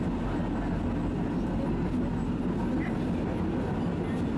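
Tram running along the street, heard from inside the car: a steady noise of wheels on rails and traction motors.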